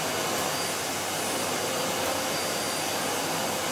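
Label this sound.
vacuum cleaner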